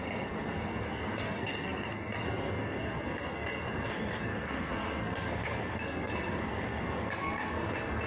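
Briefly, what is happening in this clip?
Freight train of ballast hopper wagons rolling past on curved track: a steady rumble of wheels on rail, with repeated clicks from the wheels and a steady high-pitched wheel squeal.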